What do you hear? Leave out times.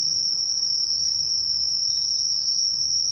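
Insects singing in a steady, high, unbroken trill.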